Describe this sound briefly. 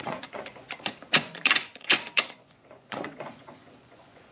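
Irregular metal clinks and clacks as a gearshift housing and its linkage are set onto a manual transmission case.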